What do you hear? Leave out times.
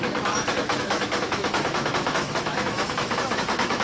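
Two steel spatulas chopping and mashing rolled ice cream mix on a chilled metal pan.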